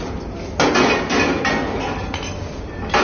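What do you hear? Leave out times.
Steel tubes and brackets of a mini crane stand clanking as they are laid on the steel platform of a weighing scale: about six separate metal clanks at uneven intervals, each ringing briefly.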